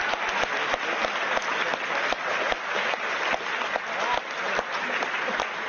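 Audience applauding, a dense steady patter of many hands clapping.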